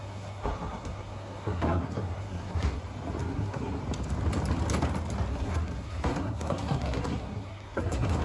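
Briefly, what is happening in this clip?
Mack MR garbage truck's diesel engine idling steadily, while plastic wheeled trash carts are tipped and banged against the rear hopper of its Heil packer body. Bags and trash thud into the hopper.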